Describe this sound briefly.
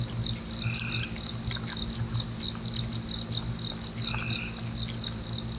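Night chorus of insects, a high-pitched chirping that pulses evenly and never stops.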